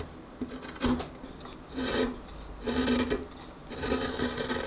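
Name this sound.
carving tool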